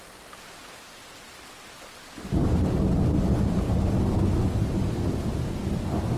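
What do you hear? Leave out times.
Thunderstorm: deep rolling thunder over a steady hiss of rain.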